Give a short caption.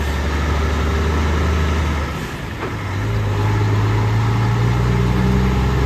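Heavy semi-truck engines running, their pitch shifting as trucks move.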